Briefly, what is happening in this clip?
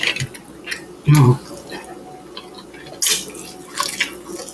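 Close-miked chewing and wet lip-smacking while eating buttery corn on the cob, in scattered short bursts.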